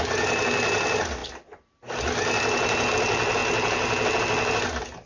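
Lion Indigo 14 household electric sewing machine stitching through fabric in two runs, a short one and then one of about three seconds, with a half-second stop between them and a steady high whine over the rapid needle beat. It is being test-sewn after repair, standing on a thin veneer desk that makes the machine resonate.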